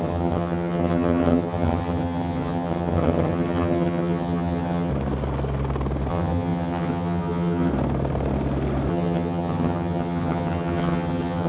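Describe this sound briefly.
Helicopter hovering close overhead, its rotor chopping steadily while it holds an underslung load on a long line.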